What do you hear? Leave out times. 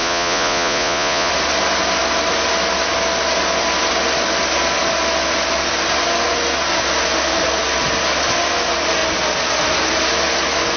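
Marine travel lift running steadily as it hoists a boat out of the water.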